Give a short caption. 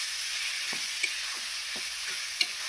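Onions, tomatoes and green chilli-garlic paste sizzling in a metal kadhai, while a metal spatula stirs them with frequent short knocks and scrapes against the pan.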